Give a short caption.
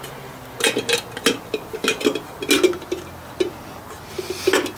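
Light metallic clicks and clinks as a chrome headlight ring and LED headlight unit are handled and seated in a motorcycle's chrome headlight housing. The taps come in scattered clusters.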